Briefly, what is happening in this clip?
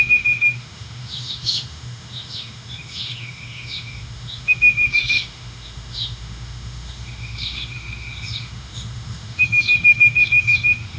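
Birds singing.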